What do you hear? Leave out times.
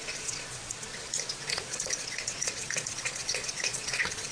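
Bengal cat lapping water from a small cup.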